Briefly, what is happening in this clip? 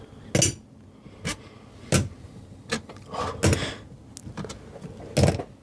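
Sharp metallic clinks, a dozen or more at uneven intervals, as steel bolts are drawn out of the camshaft carrier of a Rover 1.8 K-series cylinder head and handled and set down among other loose bolts.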